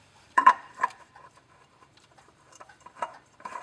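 An oil filter being spun by hand onto an oil filter sandwich adapter on the engine block. Two sharp metallic clicks come about half a second and a second in, followed by lighter clicks and scraping of the filter's metal canister.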